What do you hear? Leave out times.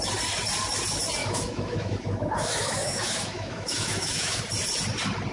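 Automatic premade-pouch packaging machine running: a steady machine hum.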